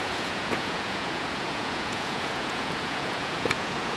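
Steady rushing of nearby river water, an even hiss that does not change. A couple of faint taps sound over it, about a second in and again near the end.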